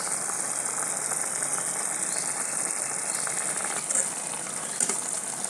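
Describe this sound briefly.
Grated bottle gourd and sugar sizzling in ghee in a kadhai as the water the sugar has released cooks off.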